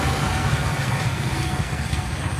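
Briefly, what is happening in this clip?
A motor vehicle passing along the street.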